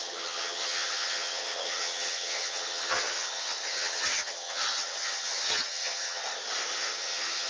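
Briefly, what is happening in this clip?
Tamiya Mini 4WD cars running round a plastic multi-lane track: a steady high-pitched whir from their small electric motors, with scattered sharp clicks and knocks.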